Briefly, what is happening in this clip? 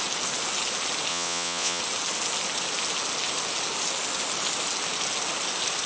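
Heavy rain falling steadily: a dense, even hiss with scattered ticks of single drops striking a surface.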